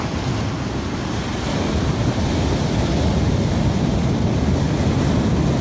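Ocean surf washing onto the beach, a steady rushing that grows a little louder about two seconds in, with wind buffeting the microphone.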